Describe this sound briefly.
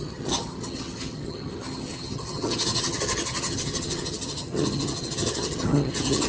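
Pencil held nearly flat shading on paper.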